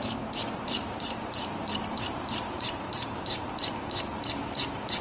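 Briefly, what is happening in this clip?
A small file rasping across the thin blade of a Victorinox keychain knife in quick, regular strokes, grinding the edge bevel from the spine side toward the edge.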